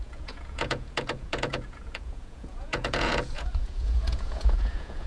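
Light scattered ticks of graupel pellets striking glass over a steady low rumble, which swells about three and a half seconds in.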